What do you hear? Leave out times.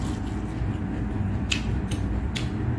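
Eating sounds close to the microphone: irregular sharp clicks and crunches of chewing, over a steady low hum.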